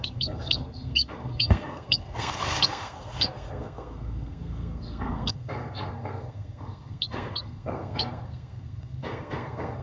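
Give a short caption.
Chicken chick peeping while it hatches from a cracked egg.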